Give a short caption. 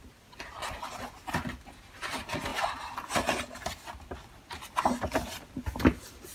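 Pages of a paperback picture book being turned by hand.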